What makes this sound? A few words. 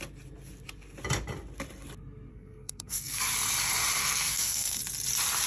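frying steak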